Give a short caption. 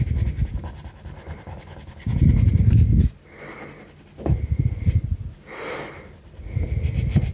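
Coloured pencil shading on paper.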